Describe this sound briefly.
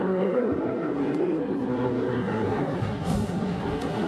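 McLaren MP4-12C Spider's twin-turbo V8 heard from inside the cabin, revving hard and changing gear: the engine note climbs through each gear.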